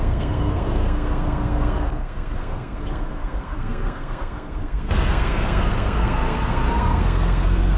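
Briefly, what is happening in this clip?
City traffic and road noise heard from a car being driven through town: a steady rumble of engine and tyres.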